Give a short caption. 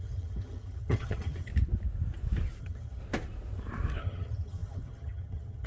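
Walking and handling noise with a low rumble on the microphone.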